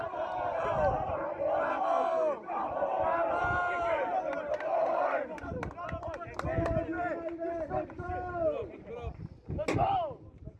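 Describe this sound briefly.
A group of young footballers shouting and cheering together, many excited voices overlapping loudly, celebrating a goal.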